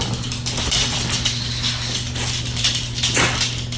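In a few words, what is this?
dog claws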